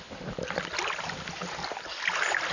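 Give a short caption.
Water sloshing and splashing in irregular strokes, as of someone wading through a shallow river.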